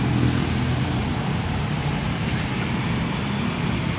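Steady outdoor background noise with a faint low rumble of distant road traffic.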